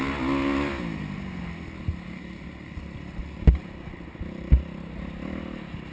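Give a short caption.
Motocross bike engine revving up and down as it is ridden around a dirt track.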